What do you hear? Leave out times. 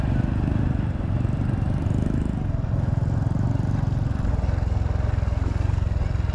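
Steady motor-vehicle engine and road noise, as heard while riding along, with a constant low hum that does not rise or fall.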